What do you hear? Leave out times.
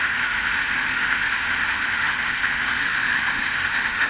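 Small DC gear motor of a toy RC car running, driven through an L298N motor driver.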